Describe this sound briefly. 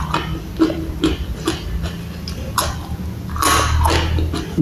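Chewing raw leunca (black nightshade) berries, with irregular sharp crunches and clicks.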